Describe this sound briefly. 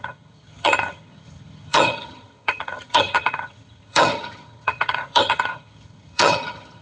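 Hammer blows on a steel bolt used as a drift, driving out a semi truck fifth wheel's mounting pin.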